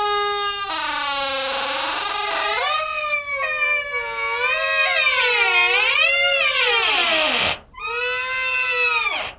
Krügerstraße, Mannheim, Deutschland - Favourite Door A1
First of my three favourite doors. Creaky hinges of a large metal door recorded with two AKG C 411 contact microphones placed on different parts of the door near the hinges Creaky hinges of a large metal door recorded with two AKG C 411 contact microphones placed on different parts of the door near the hinges and a Sound Devices 702 Field recorder.
Baden-Württemberg, Deutschland, 30 July 2021